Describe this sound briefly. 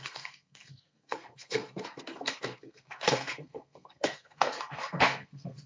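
Shrink wrap and cardboard of a sealed hockey card box being slit and torn open by hand: irregular crinkling and tearing.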